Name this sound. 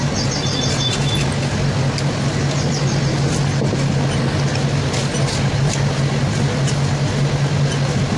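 animal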